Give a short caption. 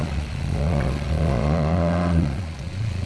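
Close ATV engine revving up and down over and over.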